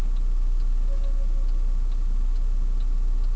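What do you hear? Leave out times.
Deep, steady rumble of a truck's engine and road noise inside the cab while driving slowly.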